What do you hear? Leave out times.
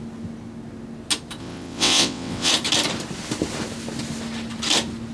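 Typewriter keys clacking in a few short, irregular bursts over a steady low electrical hum.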